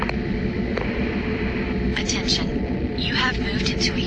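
Brief voice fragments over a steady low droning hum, with a few sharp clicks.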